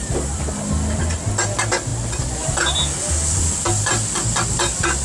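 Egg pancakes and bean sprouts frying with a steady sizzle on a hot flat-top griddle, while metal spatulas clack and scrape against the steel plate: three quick strikes in the second half of the second second, one more a second later, then a run of about seven strikes near the end, about three a second.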